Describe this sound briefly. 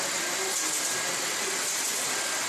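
Rebuilt Bombe code-breaking machine running: its rotating drums and mechanism make a steady, dense mechanical clatter.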